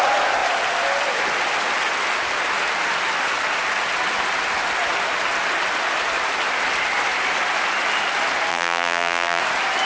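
Concert audience applauding: dense, steady clapping from a large crowd.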